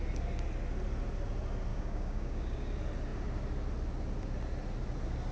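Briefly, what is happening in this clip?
Boat engine running steadily: a low, even drone.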